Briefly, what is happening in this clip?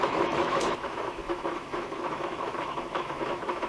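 Steady patter of rain over a low steady hum.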